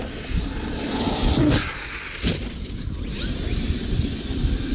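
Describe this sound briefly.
Electric RC cars running over grass, their motors whining up and down as they accelerate and slow. Several knocks and thumps from landings or impacts.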